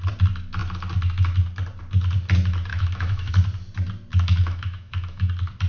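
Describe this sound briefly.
Typing on a computer keyboard: a fast, uneven run of key clicks in bursts, with short pauses between them.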